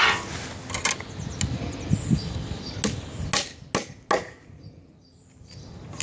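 Hammer driving nails into the tin-capped top of a wooden corbel: a couple of blows in the first second or so, then four quick strikes about half a second apart midway through.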